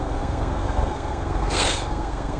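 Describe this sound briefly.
Motorcycle riding along at a steady pace, its engine and the wind making a continuous low rumble.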